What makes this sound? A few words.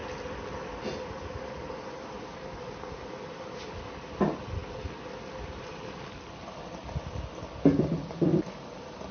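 boiling water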